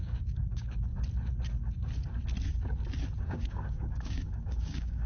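Hooked digging tool (sadat) chopping and scraping repeatedly into wet mangrove mud and roots while digging for mangrove clams, over a constant low rumble.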